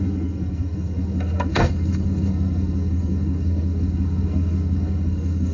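Dodge Dakota pickup's engine idling steadily, with a single sharp knock about one and a half seconds in, fitting the truck's door being shut.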